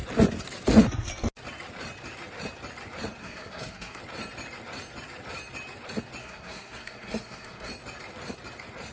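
Automatic face mask making machine running. A few loud, rhythmic knocks from its pressing heads come in the first second and a half, then after a sudden cut a quieter, steady mechanical clatter with occasional faint clicks.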